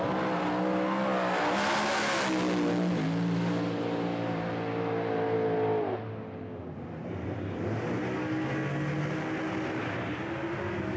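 Supercharged drag-racing engine of a Holden Torana hatchback at full throttle on a pass: pitch climbing from the launch and stepping down at the gear changes, then falling away about six seconds in as the car lifts off past the finish. After a sudden break near the end, the engine runs loud again.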